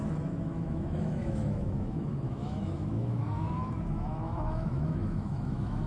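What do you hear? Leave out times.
Drift cars' engines running loudly, with the revs rising and falling several times.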